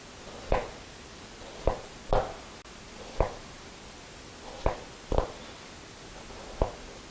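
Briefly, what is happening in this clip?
Chef's knife cutting through potato sticks and striking the cutting board.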